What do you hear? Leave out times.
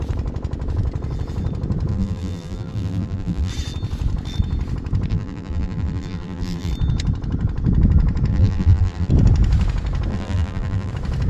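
HK6000 spinning reel clicking in a fast, continuous rattle while a hooked fish is fought on a bent rod, the drag giving line.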